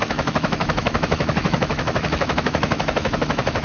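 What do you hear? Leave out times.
A motor running steadily, with a fast, even flutter over a low hum.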